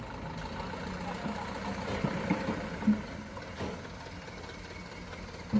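A light dump truck's diesel engine runs steadily as the truck moves slowly past close by, with a few short knocks along the way.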